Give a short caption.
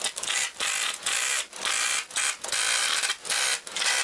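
Pneumatic impact wrench running in more than a dozen short bursts with brief gaps, driving in the bolts of a tractor's front planetary hub cover.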